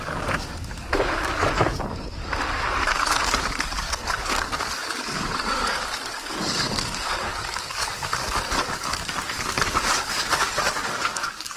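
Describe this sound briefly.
Enduro mountain bike ridden fast down a trail: tyres rolling over dirt and stones and the bike rattling over the bumps, under a constant rushing noise.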